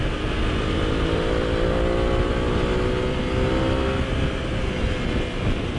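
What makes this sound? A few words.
motorcycle engine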